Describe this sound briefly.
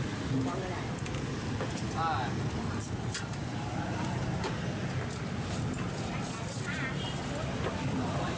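Busy street traffic, mostly motorbikes passing close by, as a steady low rumble, with scattered background voices.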